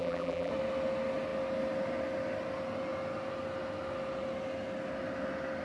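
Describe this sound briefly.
Multipro MIG-MAG 200 G-SP inverter MIG welder switched on and idling, its cooling fan running with a steady hum and one held mid-pitched tone.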